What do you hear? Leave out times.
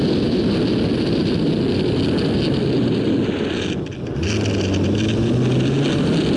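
A car's engine working hard through a slalom run, heard from inside the car. The revs climb and drop again and again through the cone sections.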